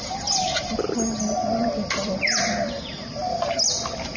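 Birds calling: several short high chirps and one quick falling whistle about two and a half seconds in.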